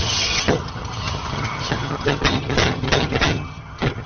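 Bike tyres rolling on skatepark concrete, then a quick run of sharp knocks and clatters from the bike and its tyres hitting the concrete, from about two seconds in.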